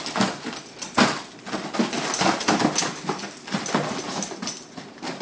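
Small dog playing with a balloon: a quick, irregular run of bumps and rubbing sounds as it noses and paws the balloon across the carpet.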